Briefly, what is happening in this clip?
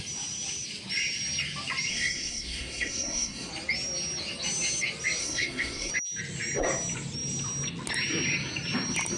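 Swiftlet lure calls played through the tweeter speakers of a swiftlet house.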